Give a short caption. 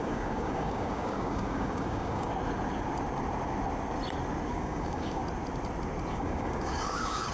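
Spinning reel ticking faintly as line is worked.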